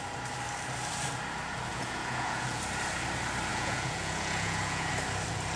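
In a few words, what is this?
vehicle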